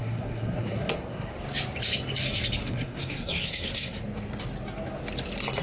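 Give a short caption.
Budgerigars in a clay-pot nest: bursts of wing fluttering and scuffling against the pot.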